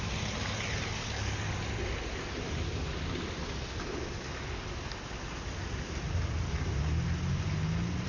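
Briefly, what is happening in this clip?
Wind rushing on the microphone.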